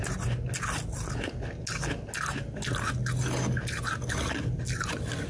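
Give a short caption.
Freezer frost being crunched and chewed close to the microphone: many irregular sharp crunches over a low steady hum.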